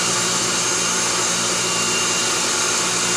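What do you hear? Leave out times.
Themac toolpost grinder's motor and wheel spinning at speed, a steady high whine, with the lathe turning the three-jaw chuck. The wheel is not yet in contact with the chuck jaws, so there is no grinding or sparking sound.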